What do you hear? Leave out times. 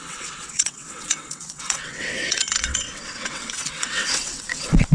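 Climbing gear clinking and jangling: aluminium carabiners, cams and nuts on a harness rack knocking together as protection is placed in a crack and the rope is clipped into a quickdraw, in scattered sharp clicks.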